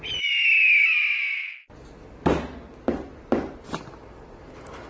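A loud bird-of-prey scream: one long screech falling in pitch and lasting under two seconds. It is followed by four sharp knocks about half a second apart.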